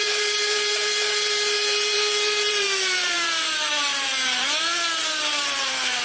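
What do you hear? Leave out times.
High-speed die grinder running on a small bit in the cast-iron combustion chamber of a Chrysler 302 cylinder head, blending the sharp ledge that the valve job left around the intake valve seat.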